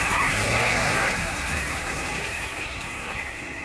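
Outdoor amusement-park ambience: faint voices of people nearby over a low rumble, fading out steadily.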